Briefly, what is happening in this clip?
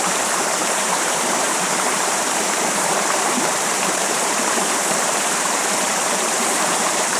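A rocky river rushing over stones and small rapids: a steady, unbroken rush of flowing water.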